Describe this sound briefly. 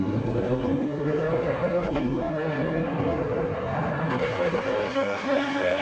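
Suzuki GSX-R1000 superbike's inline-four engine.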